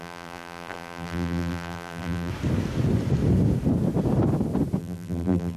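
A gull's call at the very start, then wind buffeting the camcorder microphone as a low rumble that builds from about one and a half seconds in and becomes the loudest sound.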